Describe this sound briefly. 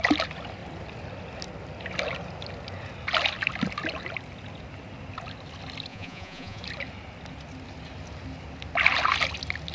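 Water sloshing and splashing in a few short bursts as someone moves about waist-deep in a muddy pond.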